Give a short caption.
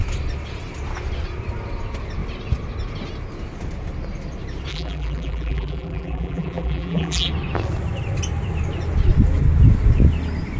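Birds in an aviary flapping their wings, with scattered short chirps and clicks.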